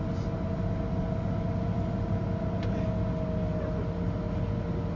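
School bus running, heard inside the passenger cabin: a steady low rumble with a held whine that sinks slightly in pitch over a few seconds.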